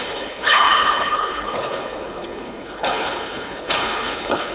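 Badminton rally: sharp racket-on-shuttlecock hits, one after another about a second apart, each echoing briefly in the hall. Near the start a shoe squeaks on the court floor for about a second.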